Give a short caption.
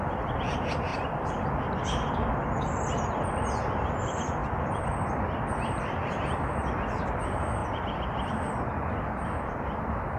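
Yellow-billed magpies calling, with short high chirps from smaller birds, over a steady background hiss.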